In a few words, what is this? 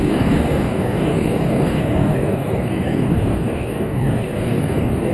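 wind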